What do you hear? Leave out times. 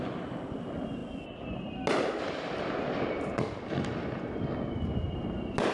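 Aerial fireworks shells bursting: six sharp bangs at uneven intervals, two of them coming as close pairs, over a steady background hiss.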